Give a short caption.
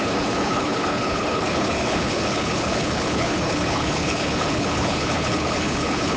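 Power station generating machinery running, a loud steady drone with a constant high whine held over it.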